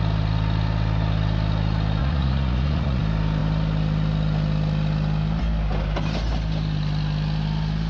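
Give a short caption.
A John Deere tractor's diesel engine labours steadily under load while pulling a soil-laden trailer up a dirt ramp.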